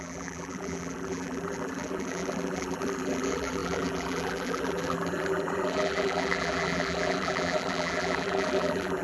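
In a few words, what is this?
lathe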